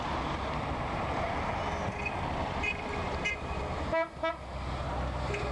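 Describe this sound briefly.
A line of classic cars driving past one after another: engines running and tyres on the road.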